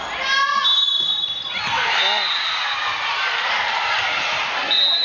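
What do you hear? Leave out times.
Indoor volleyball play in a reverberant gym: players and spectators calling out over one another while the ball is struck.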